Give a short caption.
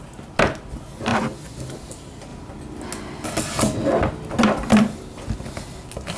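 Small silver trading-card boxes being handled on a desk: sharp knocks and clacks as they are picked up and set down, about seven in all.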